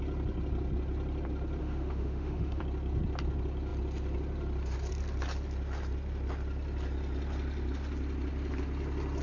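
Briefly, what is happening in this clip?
Porsche 981 Spyder's 3.8-litre flat-six idling steadily.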